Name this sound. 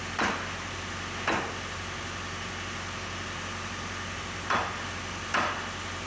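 hammer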